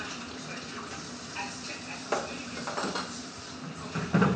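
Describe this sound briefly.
Tap water running into a stainless steel sink while a ceramic plate is scrubbed by hand.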